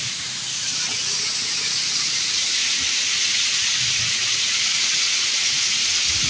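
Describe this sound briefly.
Steady hiss of river water flowing and rushing over rocks.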